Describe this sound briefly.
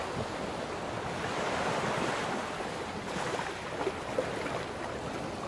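Sea waves washing.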